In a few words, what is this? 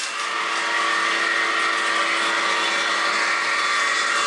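jointer planer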